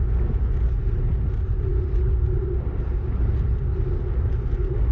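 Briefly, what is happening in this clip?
Wind rumbling steadily on the microphone of a bicycle-mounted camera while riding at about 30 km/h.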